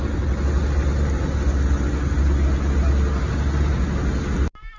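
Boat engine running steadily under way, a loud low rumble mixed with the rush of water and wind. It cuts off abruptly near the end, giving way to much quieter sound.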